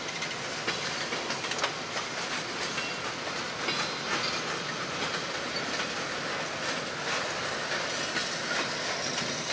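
Freight train boxcars rolling past on steel wheels, with a steady rumble and scattered clicks as the wheels cross rail joints.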